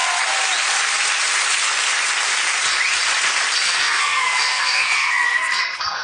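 Studio audience applauding, welcoming a performer onto the stage; the applause thins out near the end.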